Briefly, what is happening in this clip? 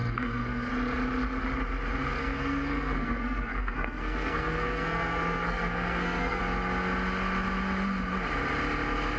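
Spec Racer Ford Gen 2 race car's engine under power, heard onboard.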